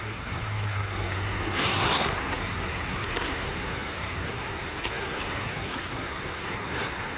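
Steady outdoor hiss in woodland, with a brief rustle about one and a half seconds in and a few faint clicks.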